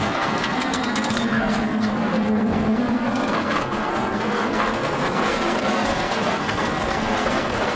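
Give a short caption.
Heavy wind noise on the microphone as a steel roller coaster train runs along its track.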